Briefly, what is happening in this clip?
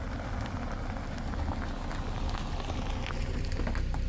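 Peugeot Pars sedan driving slowly up over gravel and stopping, its engine running with a low, steady sound.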